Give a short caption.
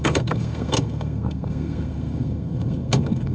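Car keys jangling and a handful of sharp clicks as the key is fitted into the Opel Astra K's ignition lock and turned to switch the ignition on.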